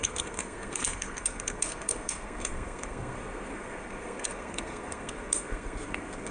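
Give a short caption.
Small metallic clicks and clinks of a cheap ceramic-burr hand coffee grinder being handled and its grind-adjustment nut turned, irregular.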